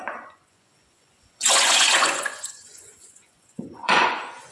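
Water poured from a cup into a steel saucepan: a splashing pour of about a second, then a sharp clink and a second, shorter pour near the end.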